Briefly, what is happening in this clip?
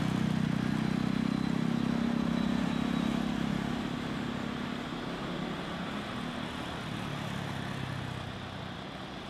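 Airbus A330-300 airliner taxiing, its twin jet engines running at taxi power.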